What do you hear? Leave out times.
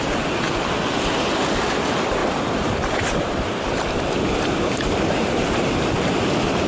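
Ocean surf breaking and washing through the shallows, a steady rushing wash that swells and eases, with wind buffeting the microphone.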